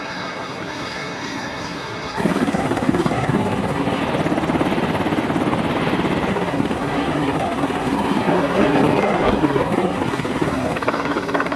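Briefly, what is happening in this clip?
MH-60R Sea Hawk helicopter running on a carrier flight deck: twin turboshaft engines and main rotor make a steady loud rumble and whine.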